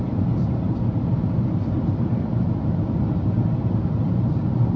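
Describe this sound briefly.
Steady low rumble of engine and airflow noise heard inside the cabin of a Boeing 777-300ER, whose two GE90-115B turbofans power it.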